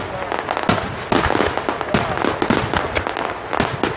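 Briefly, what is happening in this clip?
Starmine fireworks barrage: many shells launching and bursting in rapid succession.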